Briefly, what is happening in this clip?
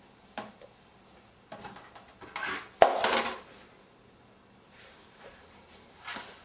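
Hard plastic DVD cases and a TV remote being handled by a baby: scattered clicks and knocks.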